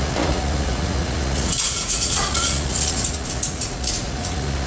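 Utensil clinking and scraping in a frying pan of potato and onion, in a cluster of sharp clicks between about one and a half and four seconds in, over a steady low hum.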